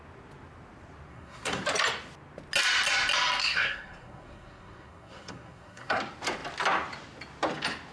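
A door's metal handle and latch clicking as the door is opened. The loudest clack comes about two seconds in, with a short metallic ring, and a few softer knocks and clicks follow near the end.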